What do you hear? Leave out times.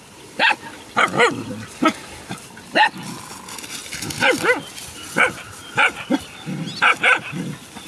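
Dogs barking: a string of short, sharp barks at irregular intervals.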